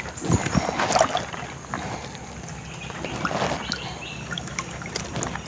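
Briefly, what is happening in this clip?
Shallow stream water sloshing and splashing as a hand and legs move through it, with scattered sharp clicks and knocks.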